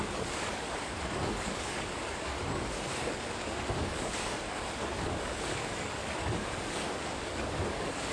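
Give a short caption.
Archimedes screw hydro turbine turning, with water rushing and churning as it pours out of the screw into the river channel. The steady rush carries frequent short, irregular splashes.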